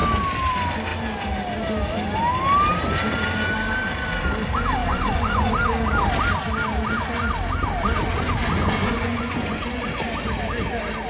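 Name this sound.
siren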